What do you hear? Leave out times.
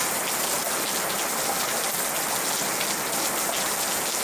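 Steady rain: a dense, even hiss of falling drops with many separate drops ticking through it and a few louder single hits.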